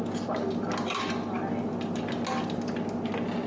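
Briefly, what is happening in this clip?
Chicken wings deep-frying in a stainless steel pot of oil with a steady sizzle.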